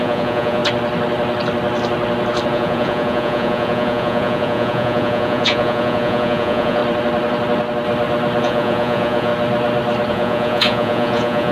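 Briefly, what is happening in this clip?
Close-miked chewing of juicy pineapple, with a few sharp mouth clicks and smacks scattered through, over a steady electrical hum.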